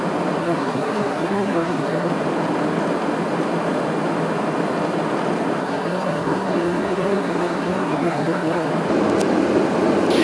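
Steady in-flight noise inside a KC-135R Stratotanker's boom operator area, a constant rush of airflow and engine noise. Near the end it shifts a little louder and brighter.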